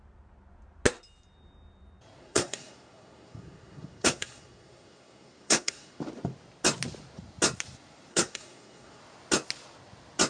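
A run of nine sharp shots from a junior break-barrel air rifle, about a second or so apart, some followed by a fainter knock.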